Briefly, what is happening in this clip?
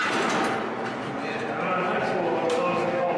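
Knocks, bangs and scrapes of a wooden crate and shop equipment being pushed and slid into place against a wall, echoing in a large room, over a steady hum and indistinct talk.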